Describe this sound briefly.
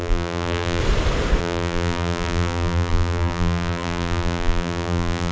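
Wind blowing across the microphone as a steady low rumble, with waves washing onto the shore below.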